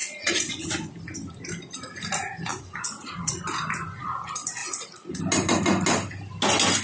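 Metal spatula clinking and scraping against an iron kadai as a simmering curry is stirred, in uneven repeated strokes that come thickest about five and a half to six and a half seconds in. A faint low hum lies under it.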